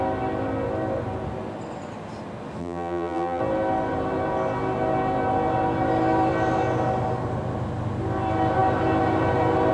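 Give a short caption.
Union Pacific diesel freight locomotive sounding its multi-note air horn in three long blasts.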